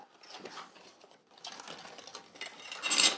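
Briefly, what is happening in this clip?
Clear plastic packaging crinkling and rustling as a screen-protector kit is unpacked by hand, with a few light taps.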